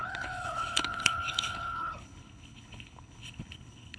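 An animal's long, steady call lasting about two seconds, dipping slightly in pitch partway through. Two sharp clicks come near the one-second mark.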